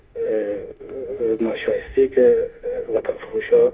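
Speech only: a person talking steadily in Dari, sounding thin and narrow like a voice coming in over a telephone line.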